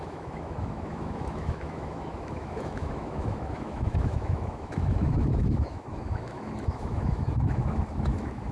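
Wind blowing across a phone microphone, buffeting it in gusts, strongest a little past the middle and again briefly near the end.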